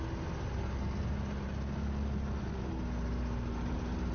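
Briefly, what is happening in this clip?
Vintage snowcat's engine running on the move, heard from inside its cab: a loud, steady low drone whose pitch drifts up and down a little.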